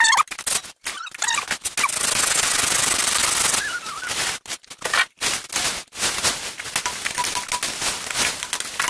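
Cut bamboo pole and dry bamboo leaves rustling, scraping and snapping as the pole is handled and dragged through cleared brush. There is a longer rustle about one and a half to three and a half seconds in, with scattered sharp clicks and a few short high chirps.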